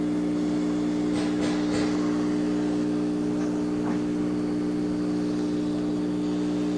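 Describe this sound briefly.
A steady electrical hum with a few faint clicks.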